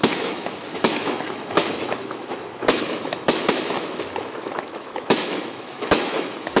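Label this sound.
fireworks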